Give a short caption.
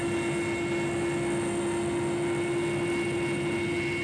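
Mi-8 helicopter's turbine engines and rotor heard from inside the cabin: a loud, steady drone with several high whining tones held over it, dipping slightly in level a couple of times.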